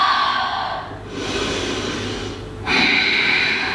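A woman breathing deeply and audibly, three long breaths with the first and last louder: she is catching her breath after high-intensity jumping lunges.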